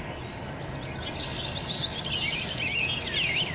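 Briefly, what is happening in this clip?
Several forest songbirds singing and calling at once.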